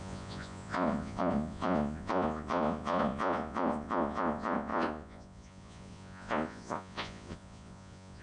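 A hammer tapping a flathead screwdriver against the tabs of a 1973 Dodge B100 van's fuel-tank sending-unit lock ring, driving the ring around to unlock it. It starts with a quick run of about a dozen sharp taps, roughly three a second, then after a pause come four lighter taps.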